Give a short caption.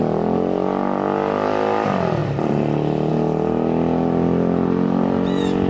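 1971 Honda CB175's parallel-twin engine idling steadily.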